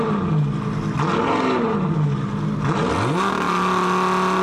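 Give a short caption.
A high-performance car engine revving hard.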